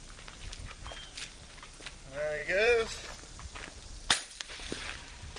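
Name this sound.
footsteps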